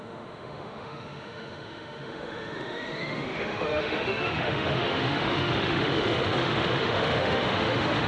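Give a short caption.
Twin-engine jet airliner spooling up for takeoff.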